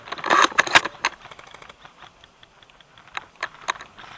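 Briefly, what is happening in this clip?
Sharp cracks and clicks of airsoft gunfire: single shots scattered through.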